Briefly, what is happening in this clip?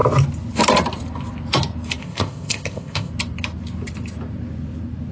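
Ratchet clicking in irregular runs as it loosens a 15 mm bolt on a car's front strut bracket.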